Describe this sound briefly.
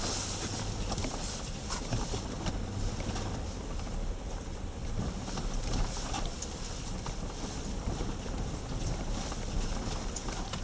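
Jeep WK2 Grand Cherokee driving along a rough dirt trail, heard from inside the cabin: a steady low engine and drivetrain rumble with scattered short knocks and rattles as the vehicle rides over bumps.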